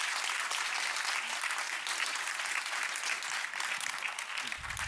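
Audience applauding, a dense patter of clapping that slowly thins out toward the end, with a couple of low thumps near the end.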